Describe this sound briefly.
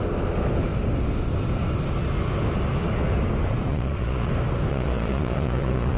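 Motorcycle on the move in road traffic: a steady low rumble of engine and road noise.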